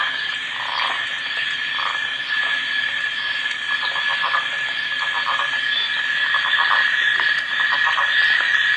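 Northern leopard frog calling: repeated short rattling, snore-like bursts of rapid pulses at irregular intervals. A steady high-pitched tone runs behind them.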